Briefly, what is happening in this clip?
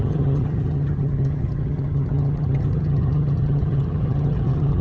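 Steady low rumble of a car driving on the road, engine and tyre noise heard from inside the cabin.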